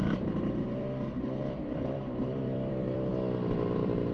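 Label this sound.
scooter engine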